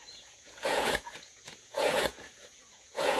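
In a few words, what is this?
chick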